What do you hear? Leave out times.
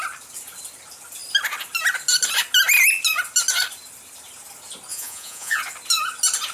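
Pet parrot chirping and chattering in its cage.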